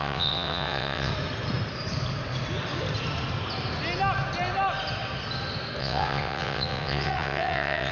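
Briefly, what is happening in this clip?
Basketball bouncing on a hardwood court during live play, with players' voices calling out across a large, echoing sports hall over a steady low hall rumble.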